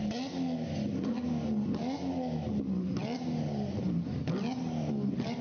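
A tuned car's engine is revved over and over in quick blips, the pitch climbing and falling about once a second. Sharp exhaust pops and bangs come through the revs as flames shoot from the tailpipe.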